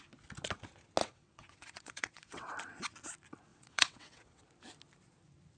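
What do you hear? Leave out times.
Card game deck packaging being torn open and handled by hand.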